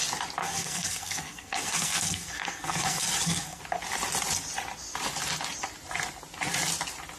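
Hands squeezing and pressing down freshly shredded raw cabbage in a plastic bowl: an irregular run of crisp crunching and rustling, dotted with short sharp crackles as the shreds are crushed.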